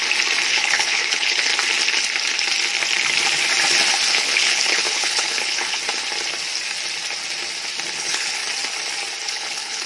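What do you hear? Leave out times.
Crushed ginger-garlic paste frying in hot oil in a metal pot.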